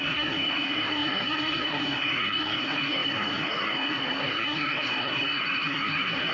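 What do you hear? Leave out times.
Herbert No. 7 capstan lathe with pre-optive headstock running under power.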